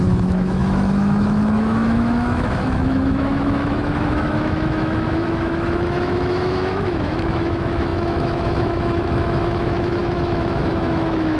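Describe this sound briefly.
Racing sidecar engine heard onboard at race pace over a constant rush of wind and road noise.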